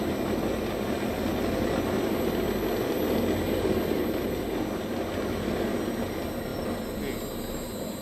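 Food processor running, its spinning blades chopping and mixing surimi fish paste into fish-ball dough with a steady whirring noise that eases off toward the end.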